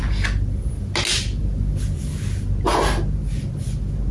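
Plastic makruk pieces being moved and set down on the board: one sharp click about a second in, the loudest, and a softer knock near three seconds, over a low steady hum.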